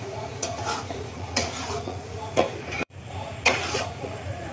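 Noodles being stirred and tossed with soy sauce and vinegar in a hot frying pan, with a light sizzle. The spatula knocks against the pan every second or so.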